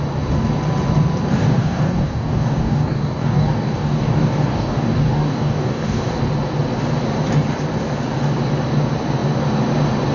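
Inside a Hong Kong Light Rail Phase I car (Comeng-built): a steady low hum from the car's electrical equipment, with the running noise of the car moving slowly along street track.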